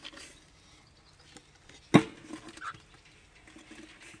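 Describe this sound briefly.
Irregular sharp clicks and knocks with some scraping and rubbing around a wooden nest box in a wire cage.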